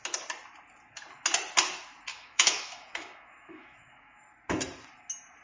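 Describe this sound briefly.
Steel parts of a sit-up bench clinking and knocking together as the connecting rod is worked onto the frame and a bolt and hex wrench are handled: a quick, irregular run of sharp taps, a pause.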